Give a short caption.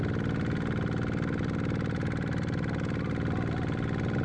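Single-cylinder diesel engine of a two-wheel walking tractor running hard under load as its mud-caked wheels churn through a muddy paddy field, pulling a trailer stacked with rice sacks.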